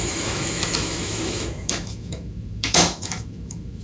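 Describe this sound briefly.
Sharp plastic clicks and snaps as fingers pry at the snap-on cover plate of a wall-mounted control keypad.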